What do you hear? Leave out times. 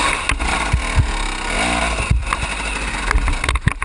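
Enduro motorcycle engine running and revving unevenly in low gear as the bike crawls over loose rock, with frequent sharp knocks and clatter from the wheels and chassis striking stones.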